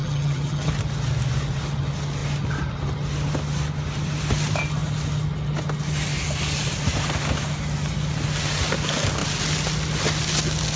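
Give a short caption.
Steady low machine hum, with plastic trash bags rustling and a few small knocks as rubbish is handled inside a metal dumpster.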